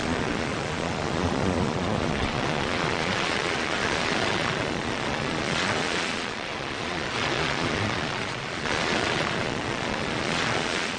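Ocean waves washing in: a steady rushing noise that swells and ebbs every couple of seconds.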